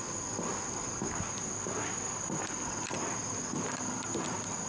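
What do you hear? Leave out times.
Insects chirring in a steady high pitch.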